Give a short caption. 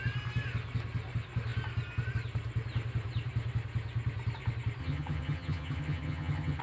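Custom drag-style motorcycle engine idling steadily, with a fast, even pulse.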